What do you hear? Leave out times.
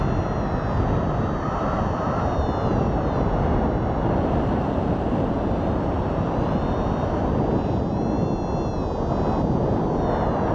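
Rushing airflow on the camera microphone of a paraglider in flight, loud and steady, with thin high tones that slowly rise and fall above the rush.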